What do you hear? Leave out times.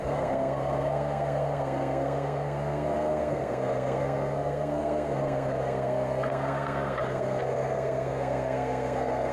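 Off-road 4x4's engine held at high, steady revs as it drives through icy floodwater.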